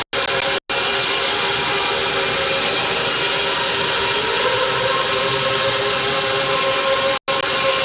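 Electric guitar drone: several held tones over a dense, hissing wash, with one tone sliding upward about halfway through. The sound cuts out briefly three times near the start and once near the end.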